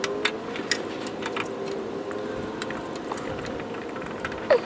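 Scattered light metallic clicks and taps of a 10 mm flare-nut wrench on the clutch slave cylinder line fitting as it is strained to crack the fitting loose, over a faint steady hum. The fitting stays tight.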